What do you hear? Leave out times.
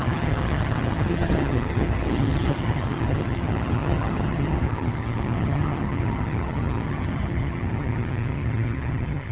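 Road traffic.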